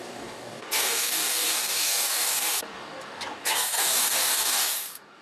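Power ratchet running in two bursts of about two seconds each, loosening fasteners on a Porsche 911 Turbo's intercooler, with a motor whine under a high hiss.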